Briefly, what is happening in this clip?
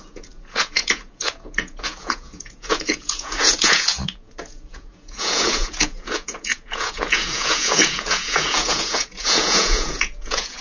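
Close-miked chewing and bites of a chicken snack wrap, a tortilla wrapped around fried chicken, in irregular wet and crunchy mouthfuls.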